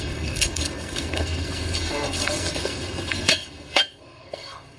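A cleaver strikes garlic cloves on a wooden chopping block twice near the end, two sharp whacks about half a second apart. Before that come faint clicks and rustling from garlic cloves being peeled by hand, over a low steady rumble.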